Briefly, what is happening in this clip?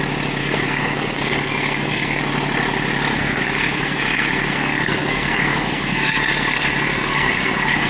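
A train in motion heard from an open coach window: the Class 14 diesel-hydraulic locomotive's Paxman Ventura engine running steadily under power ahead, over wheels on the rails and wind.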